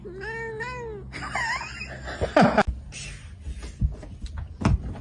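Cat meowing: a wavering, arching call about half a second in, a shorter call after it, then a loud falling meow. A few dull thumps follow near the end.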